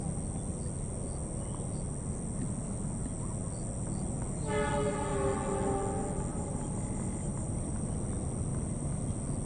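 Diesel locomotive horn sounding one blast of about two seconds, about four and a half seconds in, from the approaching train, over a steady low rumble.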